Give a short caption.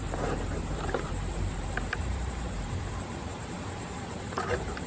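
Steady high-pitched insect drone in the background, with several faint clicks spread through it.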